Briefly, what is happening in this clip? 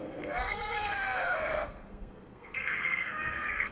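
Pig squealing.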